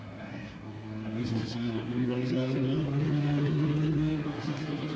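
Land Rover Defender 90's Td5 five-cylinder turbodiesel engine pulling round a dirt track, its note rising slowly in pitch and growing louder as it nears, loudest around the middle, then easing off.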